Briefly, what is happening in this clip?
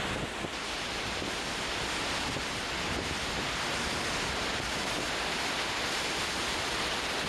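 Wind on the microphone over the steady rush of water churned up alongside a moving ferry.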